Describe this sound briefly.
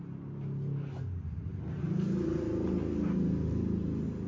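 Harley-Davidson Sportster Iron V-twin, bored out to 1200, running through an S&S 2-into-1 exhaust.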